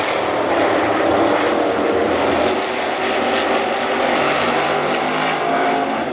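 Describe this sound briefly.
A pack of V8 street stock race cars running laps on a dirt oval. The engines drone continuously, rising and falling in pitch as the cars pass.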